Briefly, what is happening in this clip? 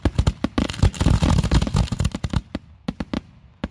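A cluster of consumer fireworks going off on the ground in a rapid barrage of sharp bangs and crackling.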